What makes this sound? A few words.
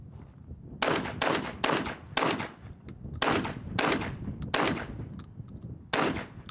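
shotgun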